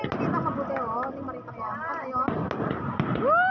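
Aerial fireworks bursting with several sharp bangs, among people's voices.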